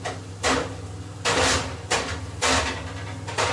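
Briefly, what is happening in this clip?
Kitchen clatter from an oven and baking trays being handled.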